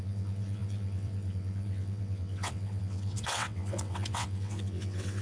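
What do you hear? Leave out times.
Hard plastic fishing lures and their steel treble hooks clicking and clinking now and then as they are handled, over a steady low hum.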